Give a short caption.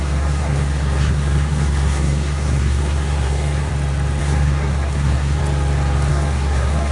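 Tractor diesel engine running steadily under load while pulling a mounted reversible plough, heard from inside the cab as a constant low drone.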